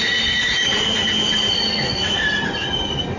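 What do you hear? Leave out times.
Regional train running along the track, heard at a carriage window, with a low rolling rumble.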